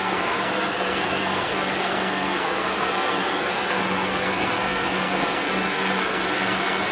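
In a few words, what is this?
machine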